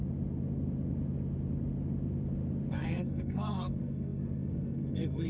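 Steady low drone of a running car heard from inside the cabin, with a brief vocal sound a little past the middle.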